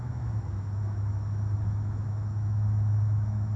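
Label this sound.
insects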